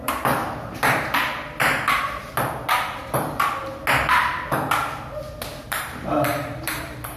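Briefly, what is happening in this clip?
Table tennis rally.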